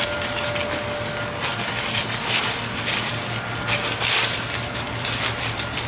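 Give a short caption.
Soft, irregular footsteps and rustling in dry fallen leaves, over a faint steady low hum.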